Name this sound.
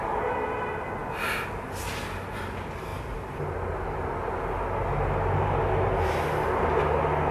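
breathing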